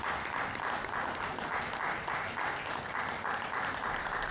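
Audience clapping in a steady rhythm, about four claps a second.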